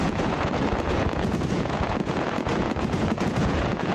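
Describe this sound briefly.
Aerial fireworks bursting in rapid succession: a dense, unbroken barrage of bangs and crackling with no pauses between shells.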